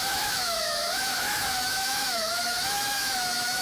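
GEPRC Cinelog 35 cinewhoop FPV drone's motors and ducted propellers whining. The pitch dips briefly about a second in and again around two and a half seconds in as the throttle eases, then holds steady.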